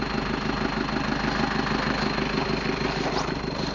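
A vehicle engine idling steadily with an even low throb, a thin steady high whine running above it.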